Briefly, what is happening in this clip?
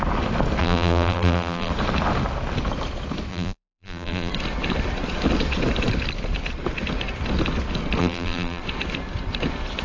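Electric mountain bike being ridden over a stony trail, with tyres crunching on loose rock and the bike rattling.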